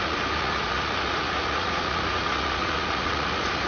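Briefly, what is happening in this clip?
A heavy truck engine idling steadily with a steady high whine over it, typical of a fire appliance left running.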